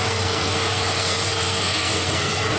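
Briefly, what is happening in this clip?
Short SC-7 Skyvan's twin turboprop engines running on the ground with a high turbine whine.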